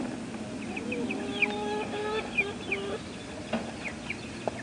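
Young chickens calling softly: several drawn-out calls held at a level pitch over the first three seconds or so, with short high chirps scattered through. A few faint knocks come in near the start and late on.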